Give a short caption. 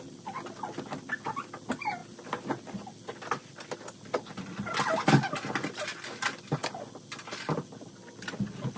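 Clothes being sorted and folded by hand.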